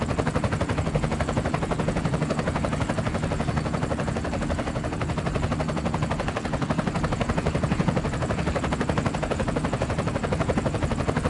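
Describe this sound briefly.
Small quadcopter drone's propellers buzzing steadily in flight.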